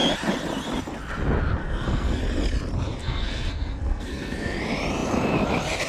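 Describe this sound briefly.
Traxxas Sledge RC truck driven off hard across loose dirt: its brushless electric motor whines, rising and falling in pitch with the throttle, over the noise of the tyres on the dirt.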